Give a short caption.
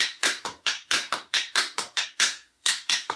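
Tap shoes doing a flap-heel drill on a tile floor: fast runs of sharp metal taps in repeated phrases, with short gaps between phrases.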